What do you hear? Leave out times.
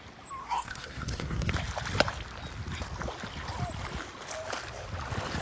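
Dogs splashing through shallow river water, wading and swimming after a thrown ball.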